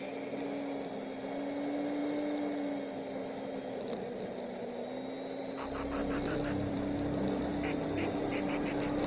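Off-road vehicle engine running steadily under way, its pitch dipping slightly and rising again, with a deeper rumble and a rattle joining about five and a half seconds in.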